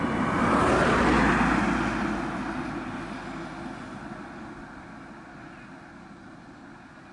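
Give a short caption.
A road vehicle passing by.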